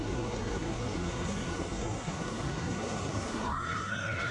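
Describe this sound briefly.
Whitewater rapids rushing loudly and steadily around a raft running through them.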